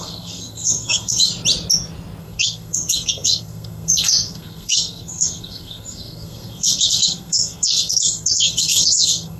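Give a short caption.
Saffron finch singing.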